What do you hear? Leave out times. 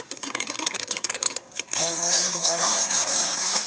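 A metal utensil clacks and scrapes rapidly through thick potassium soap paste in a crock pot.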